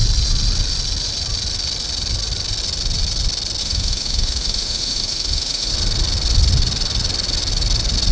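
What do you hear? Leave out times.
Rattlesnake rattling its raised tail: a continuous, high, dry buzz that holds steady.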